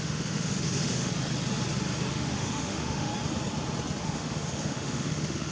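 Steady low background rumble with a noisy hiss above it, even throughout with no distinct calls or knocks.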